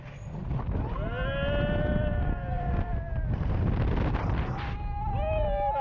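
Roller coaster riders screaming over the rush of wind and the rumble of the ride. One long, held scream starts about a second in, and a second one, with another voice joining, starts about five seconds in.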